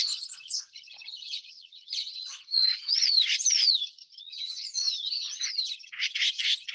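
Sooty thrush calling: a run of high, scratchy chirps and squeaky whistled notes that slide up and down, in bursts with short dips about one and four seconds in, stopping just at the end.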